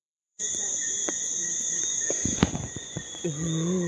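Crickets trilling in a steady, unbroken high tone, with a few faint clicks. About three and a half seconds in, a person starts humming a low, held note.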